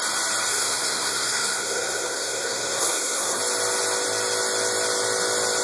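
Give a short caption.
Milling machine spindle running.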